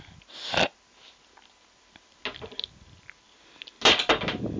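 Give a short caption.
A few short breathy huffs and scuffling knocks from a boy thrashing about with boxing gloves and a snooker cue.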